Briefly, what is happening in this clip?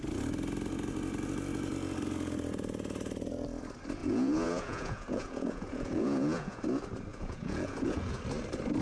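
Dirt bike engine pulling steadily at low revs under load on a rocky trail climb.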